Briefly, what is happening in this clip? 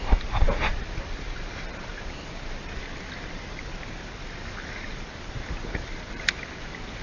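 River water heard from just under the surface: a low swirling and bubbling.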